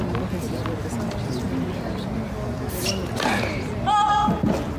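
Spectators chattering, with a sharp tennis-ball impact about three seconds in and a duller low thud about a second later as a ball is bounced on a hard court before a serve. A short high-pitched call comes between the two impacts.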